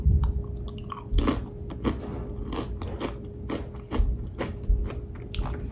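A person chewing a mouthful of crunchy chip with mashed avocado: a run of faint, irregular crunches.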